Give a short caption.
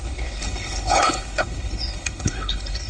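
Melted ghee draining from a tilted aluminium pot of sweet into a metal bowl below, dripping and trickling as a spatula presses the sweet back.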